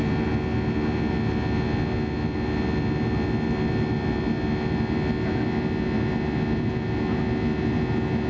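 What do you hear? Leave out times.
Cabin noise of a Boeing 737-800 climbing after takeoff, heard from a seat over the wing: its CFM56-7B jet engines and the airflow make a steady drone, several even tones over a low rumble.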